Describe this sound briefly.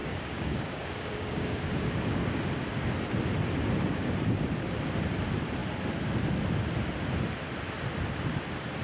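Low, steady rumble of a taxiing British Airways Airbus A380's Rolls-Royce Trent 900 engines, which swells and ebbs, mixed with wind on the microphone.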